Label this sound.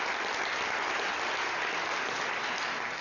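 applause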